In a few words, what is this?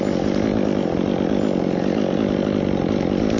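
chainsaw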